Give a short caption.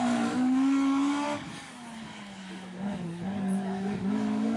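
Classic rally car engines revving hard, the pitch climbing and dropping repeatedly as the cars accelerate, lift and change gear through the bends of the stage.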